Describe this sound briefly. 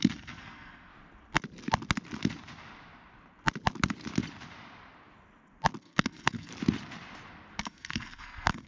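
Gunfire from several shooters firing at once: irregular, overlapping shots, often in quick clusters, each with an echoing tail that dies away.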